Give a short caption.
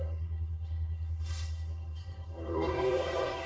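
Diesel locomotive air horn sounding over the low rumble of the approaching locomotives.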